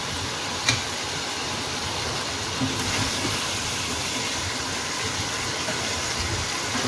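Prawns sizzling steadily in hot oil in a karahi as they finish frying, with one sharp tap about half a second in.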